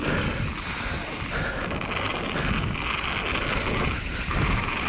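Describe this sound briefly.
Mountain bike riding fast down a gravel trail: tyres crunching and rumbling over loose stones, with wind buffeting the microphone. The noise is steady and rough, with no distinct single knocks.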